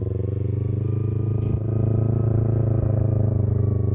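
Kawasaki Ninja 250R's parallel-twin engine running hard through aftermarket headers and exhaust, revs climbing slightly and getting louder about two seconds in, then holding steady.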